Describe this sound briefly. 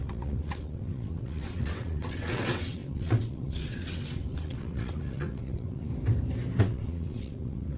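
Handling sounds at a table: a few short rustling swishes and scattered light clicks and knocks over a steady low hum.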